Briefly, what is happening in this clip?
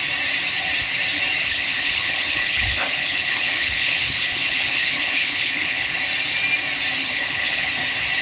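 Steady high-pitched hiss.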